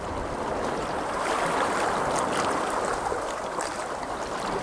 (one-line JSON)
{"title": "Middle Hope Cove - Turning of the tide at Middle Hope", "date": "2017-05-22 16:56:00", "description": "This was part of a delightful walk on Sand Point...a beautiful little peninsular north of Weston Super Mare. Often very quiet, this was a warm day with a fresh breeze causing quite a lot of chop in the waters. The beach at Middle Hope is shingle so the swash and backwash have some interesting notes in amongst the wetness", "latitude": "51.39", "longitude": "-2.96", "altitude": "2", "timezone": "Europe/London"}